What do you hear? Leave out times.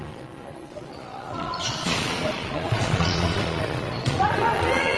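Basketball being played on a wooden sports-hall court: the ball bouncing, shoes squeaking and players shouting, all echoing in the large hall.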